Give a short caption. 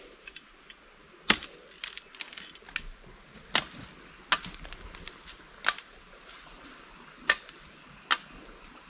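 Machete chopping into wooden poles.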